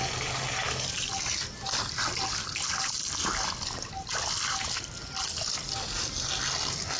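Water pouring and trickling from the open end of a plastic irrigation pipe and splashing onto grass and plants. Faint short peeps come about twice a second in the background.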